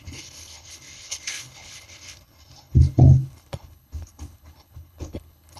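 Bread dough being shaped on a floured wooden board: a rubbing hiss for the first two seconds, then two heavy thumps about three seconds in, followed by four lighter pats as a hand presses the dough flat.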